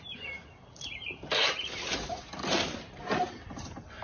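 Three short handling noises around the outboard motor, the loudest about one and a half seconds in, with birds chirping in the background.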